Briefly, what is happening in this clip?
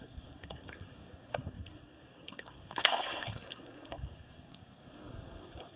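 Hardhead sea catfish splashing and slurping at the water's surface as they strike at floating bread.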